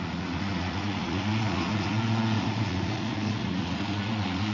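Motor vehicle engine running at a steady speed: a constant low drone with road noise.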